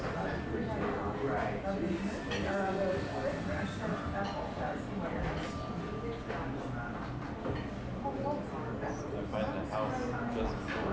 and we finish up breakfast...